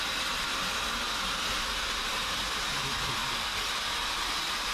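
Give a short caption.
Steam hissing steadily in the cab of a standing 0-6-0 steam tank engine.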